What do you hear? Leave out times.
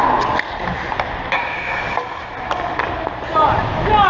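Ice hockey play heard from among the skaters: skate blades scraping and carving on the ice, with repeated clacks and knocks from sticks, puck and boards.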